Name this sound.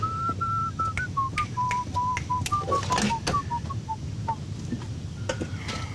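whistling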